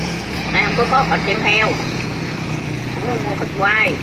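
A motor vehicle engine's steady low hum, fading after about halfway, under faint chatter of people talking, with a voice rising just before the end.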